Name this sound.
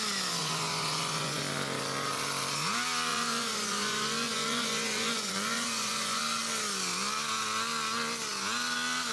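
power tool engine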